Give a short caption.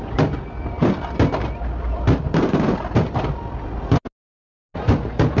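Fireworks display.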